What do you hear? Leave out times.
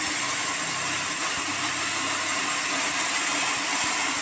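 Band sawmill running, its band blade cutting lengthwise through hard acacia wood: a steady whirring, hissing saw noise over the mill's drive.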